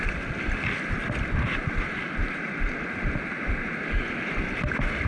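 Ocean surf washing in over the shallows, with wind on the microphone and a few short sharp knocks, the loudest a little under a second before the end.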